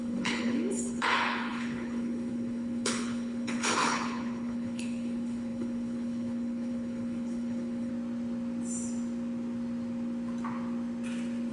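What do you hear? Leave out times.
Eggs being cracked and separated by hand: a string of short, sharp cracks and taps of eggshell.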